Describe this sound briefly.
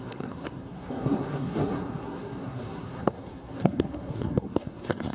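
Wind on the microphone over the wash of the sea.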